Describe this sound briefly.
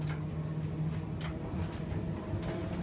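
A 1959 Gotha T57 tramcar running along the track, heard from inside the driver's cab. There is a steady running noise with a whine that rises and falls in pitch, and wheels clicking and knocking over the rails.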